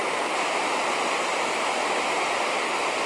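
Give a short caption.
Water pouring over a small waterfall's rock ledges and running on through the rocky stream below: a steady, even rush.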